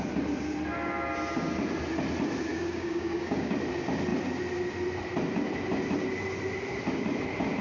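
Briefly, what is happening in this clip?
Seibu 2000 series electric train accelerating past, its traction motors whining in a tone that slowly rises in pitch.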